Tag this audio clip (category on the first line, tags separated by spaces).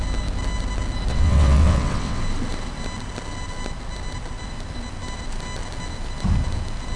Sound effects > Vehicles
away car drive Tascam-brand Tascam-DR-05 Tascam-DR05 toyota-highlander